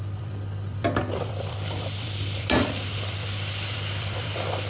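Puri sizzling as it fries in hot oil in a pan, a steady hiss. A metal slotted spoon turning it gives a small clatter about a second in and a sharp knock against the pan about two and a half seconds in.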